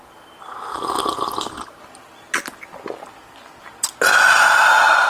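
A man slurps a sip of hot coffee from a mug, with a few small mouth clicks as he swallows. This is followed, about three and a half seconds in, by a long breathy exhale of satisfaction, the loudest sound here, that fades out.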